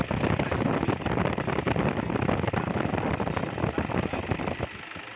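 Toyota Hilux engine running close up, with a loud, rapid knocking clatter that eases off about five seconds in.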